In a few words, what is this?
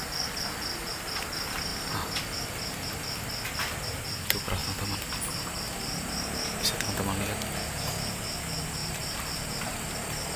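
cricket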